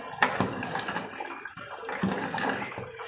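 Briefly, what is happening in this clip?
A spoon stirring thick chicken curry gravy in an aluminium pot: wet sloshing and squelching of the gravy, with a few knocks and scrapes of the spoon against the metal.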